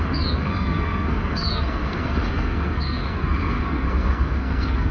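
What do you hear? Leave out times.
A small bird calling: short, high chirps that drop quickly in pitch, about eight of them at uneven intervals, over a steady low background hum.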